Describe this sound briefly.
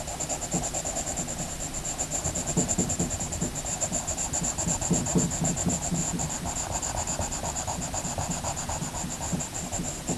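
Pencil shading on paper.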